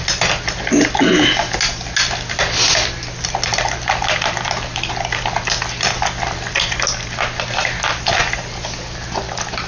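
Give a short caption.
Bernese Mountain Dog eating kibble with steak and gravy from a stainless steel bowl: sloppy chewing with irregular clicks and clinks against the bowl, busier in a few spells. A steady low hum runs underneath.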